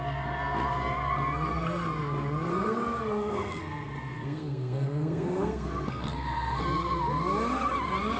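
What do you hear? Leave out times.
Stunt motorcycle and drift car engines revving up and down repeatedly, with tyres squealing and skidding on the tarmac.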